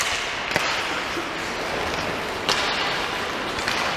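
Four sharp clacks of hockey sticks and puck on the ice, over a steady hiss of rink noise.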